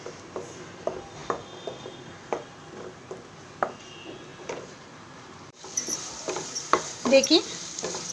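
Ground onion, tomato and coconut masala paste sizzling as it fries in oil in a nonstick kadai, with a spatula scraping and tapping the pan as it is stirred. The scrapes get louder about five and a half seconds in. The paste is being fried until the oil separates.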